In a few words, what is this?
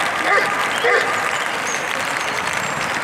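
dog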